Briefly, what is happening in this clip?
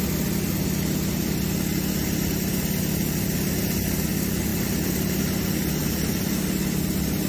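Seaplane's propeller engine droning steadily in cruise, heard from inside the cabin.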